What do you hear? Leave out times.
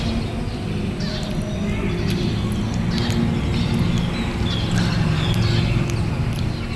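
Small birds chirping: short, high, falling chirps come again and again over a low steady background noise.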